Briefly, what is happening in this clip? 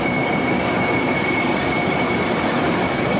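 Steel wheels of Metra gallery-type bilevel commuter coaches squealing against the rails as the train rolls steadily through a tight curve, over a continuous rumble of wheels on track. The squeal comes as high sustained tones, one after another.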